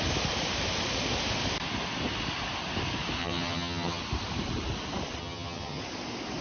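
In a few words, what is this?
flowing water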